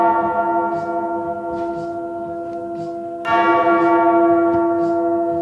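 A bell struck twice, about three and a half seconds apart, each stroke ringing with many overtones and fading slowly.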